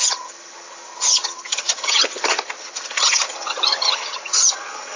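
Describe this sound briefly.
Irregular sharp clicks and knocks of lumber and tools being handled as a wooden frame is screwed together, with short wavering whines from a cordless drill.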